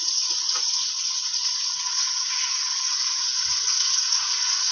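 Onion, garlic and yogurt masala sizzling steadily as it fries in oil in a pot, stirred with a spoon: the bhuna stage, where the masala is fried down.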